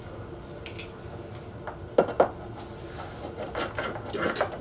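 A measuring stick handled against a tabletop and a plastic collectible figure while taking the figure's height: two sharp knocks a little after two seconds, then a run of short scrapes and rubs near the end.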